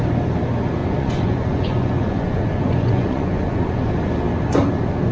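Steady machine hum with a few light clicks, and one sharper click near the end.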